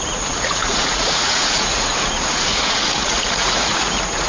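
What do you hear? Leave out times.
Steady rush and lapping of muddy floodwater around people wading waist-deep in a river, with wind on the microphone.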